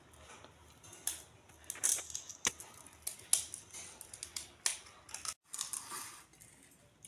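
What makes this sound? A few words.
fuchka shells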